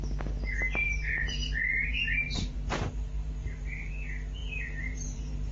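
Male Eurasian blackbird singing: a warbled phrase about a second in that ends in high twittering notes, then a softer run of warbled notes near the end. A single sharp click about three seconds in.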